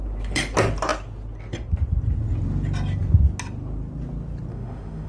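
Spoon and fork clinking and scraping against a plate of rice while eating, with several short, sharp clinks spread through.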